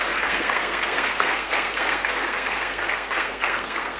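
Audience applauding: dense, steady clapping from many hands, beginning to thin out near the end.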